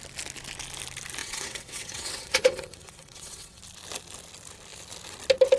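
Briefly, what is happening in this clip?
Plastic zip-top bag crinkling as butter is squeezed out of it, with a few sharp clicks or taps.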